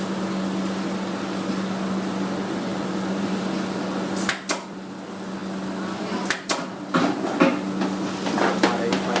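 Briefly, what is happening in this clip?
Steady hum of an electric bench machine in a shoe workshop.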